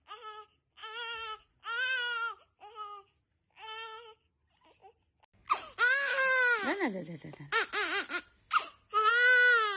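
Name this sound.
baby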